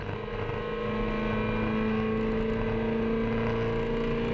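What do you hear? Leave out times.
MG Metro race car's four-cylinder A-series engine heard from inside the cabin, pulling hard with its pitch climbing slowly over long stretches. A few brief dips break the climb where the driver lifts or changes gear.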